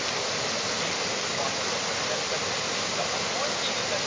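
Small waterfall pouring over rocks into a river: a steady, even rush of water.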